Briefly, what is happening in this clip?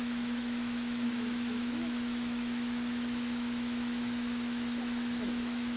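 A steady humming tone a little above 200 Hz with a fainter overtone.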